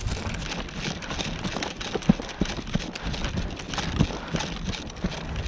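Footsteps crunching through leaf litter and brush on a woodland trail: a run of irregular crackling steps.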